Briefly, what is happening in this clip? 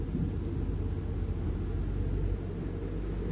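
Caterpillar 305.5E2 mini excavator's diesel engine running, a steady low rumble as the machine works over rubble.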